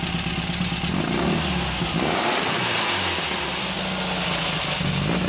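Air-cooled VW flat-four stroker engine of 2010 cc, running through an open chrome exhaust shortly after a cold start, revved up about half a second in, settling back, and revved again near the end.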